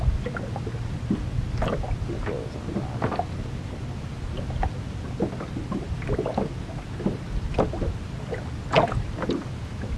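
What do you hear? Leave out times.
Small waves lapping and slapping irregularly against the side of an aluminum fishing boat, over a steady low hum.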